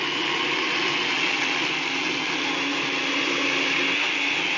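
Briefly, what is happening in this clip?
Small electric chopper-blender running steadily at an even pitch, puréeing chopped tomatoes with half a cup of water into a smooth paste.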